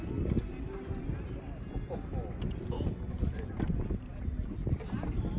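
Wind buffeting the microphone on a boat over open water, an uneven low rumble with scattered knocks, with indistinct voices mixed in.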